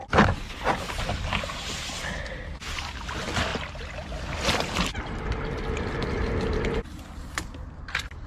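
Dry reed stems rustling and crackling, with water splashing, as a litter picker pokes and drags through a reed bed at the water's edge. The rustling comes and goes in stretches and drops away about three-quarters of the way through, leaving a few scattered clicks.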